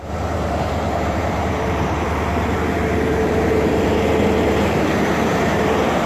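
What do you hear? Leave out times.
InterCity 125 (HST) Class 43 diesel power car pulling out along the platform, its engine running steadily and growing louder as it draws near.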